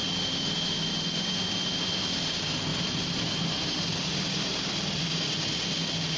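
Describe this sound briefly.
Cordless drill driving a sheet-metal cutting attachment, slicing steadily through the sheet-steel side panel of a furnace cabinet: a continuous run with a steady high motor whine.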